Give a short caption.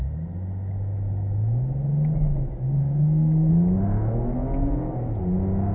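BMW E46 330's straight-six engine heard from inside the cabin, revving up and down over and over as the car is drifted.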